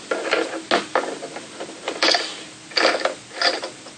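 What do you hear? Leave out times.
Playmobil toy climbing rope being hauled up in short tugs.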